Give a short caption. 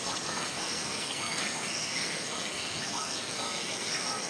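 Rural outdoor ambience.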